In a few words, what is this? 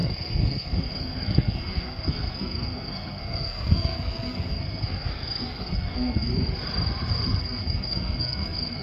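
cricket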